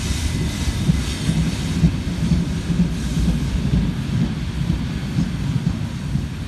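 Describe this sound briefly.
Loaded coal wagons of a freight train rolling by.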